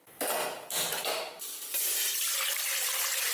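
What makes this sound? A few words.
water filling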